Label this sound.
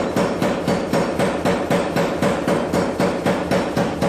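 power hammer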